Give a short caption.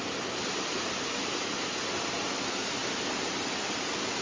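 Steady rushing of water from a wide, low waterfall pouring over a rock ledge into a river pool.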